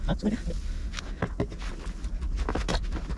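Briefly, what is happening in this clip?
Small kindling campfire crackling, with irregular sharp pops and snaps as it catches.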